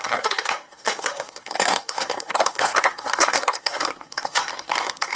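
Hard plastic toy parts clicking and knocking as a seat with a figure in it is fitted back into a plastic toy race car, a quick, irregular series of small clicks.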